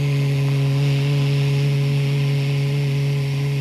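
A woman's voice holding the qigong Kidney healing sound: one long, steady low tone with a breathy hiss over it, made between the back molars and meant to mimic a gurgling stream.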